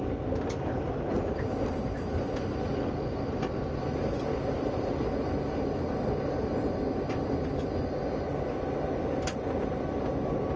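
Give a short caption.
Cab sound of a DSB class MY diesel-electric locomotive under way, its GM-EMD two-stroke V16 diesel engine droning steadily, with a few sharp clicks at intervals.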